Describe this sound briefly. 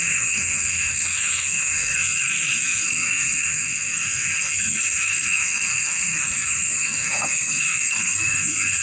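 Night chorus of insects and frogs: a continuous, steady high-pitched trilling, with a couple of faint clicks.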